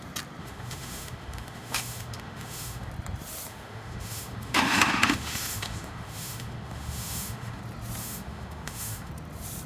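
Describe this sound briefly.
Push broom sweeping broken window glass across concrete.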